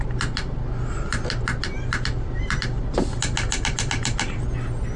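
Small tactile push buttons on an ESC program box clicking as they are pressed to step through a setting. There are a few spaced pairs of sharp clicks, then a quicker run of about eight clicks past the middle.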